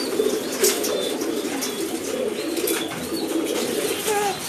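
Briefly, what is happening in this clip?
Many caged domestic pigeons cooing together in a steady, overlapping chorus, with scattered sharp clicks over it.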